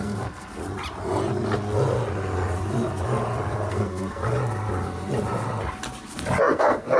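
German Shepherds growling steadily in play while tugging on a rope toy, then a quick run of about five loud barks near the end.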